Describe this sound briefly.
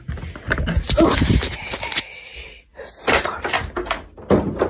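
Knocks, bumps and rustling of a phone camera being picked up and handled.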